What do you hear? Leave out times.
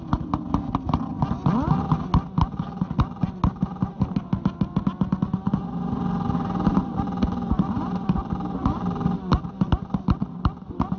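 Several sport motorcycle engines held together against the rev limiter, with a dense crackle of exhaust pops and bangs.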